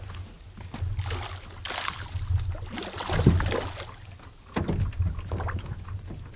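A hooked fish splashing at the surface right beside the boat as it is worked toward a landing net: several short splashes, the biggest near the end.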